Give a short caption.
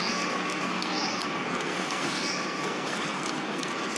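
Steady outdoor woodland ambience, a constant hiss with a faint steady hum.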